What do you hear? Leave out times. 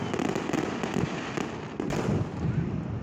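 Fireworks display.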